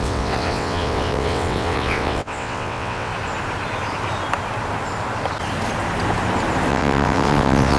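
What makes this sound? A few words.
birds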